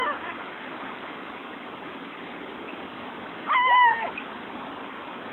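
Gulls calling: a few short, high, wavering calls right at the start and another brief burst of calls about three and a half seconds in, with low steady background noise between.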